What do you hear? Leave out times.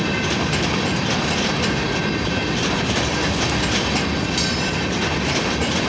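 Canadian Pacific freight train of covered hopper cars rolling past at close range: a steady, loud rumble and clatter of steel wheels on the rails.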